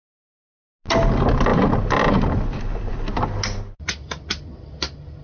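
Mechanical clicking and clatter that start about half a second in and cut off abruptly about three and a half seconds in, followed by a few separate quieter clicks.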